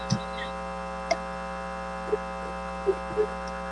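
Steady electrical hum with many overtones in the sound feed, with a few faint brief clicks over it.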